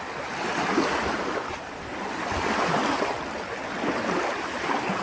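Small waves lapping on a sandy lakeshore: a steady wash of water that swells and eases every second or two.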